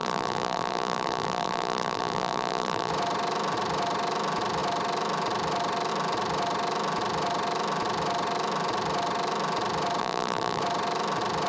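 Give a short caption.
A steady machine-like drone: an even hiss with two held tones and a slow, even low pulse, unchanging throughout.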